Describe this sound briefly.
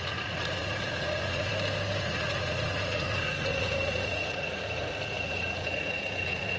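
Saw-sharpening grinder's electric motor running steadily with a hum and a high whine, while its grinding wheel sharpens the teeth of a large circular saw blade.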